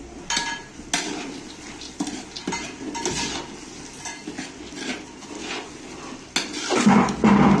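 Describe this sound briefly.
A metal spatula stirs and scrapes the fried onion, tomato, chilli and peanut masala for poha around a large aluminium kadhai: repeated irregular scrapes and clinks of metal on metal over light sizzling.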